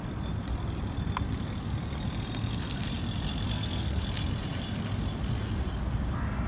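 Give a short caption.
Carrion crow hiccuping: a few sharp clicks and, later, two short raspy, quack-like sounds, over a steady low rumble. The uploader fears such spasms could be a sign of gapeworm in the windpipe.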